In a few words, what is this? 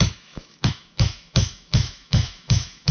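knocking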